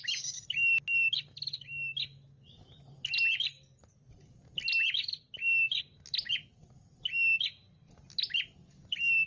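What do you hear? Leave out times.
Red-headed prenjak, a tailorbird (cinenen), calling noisily.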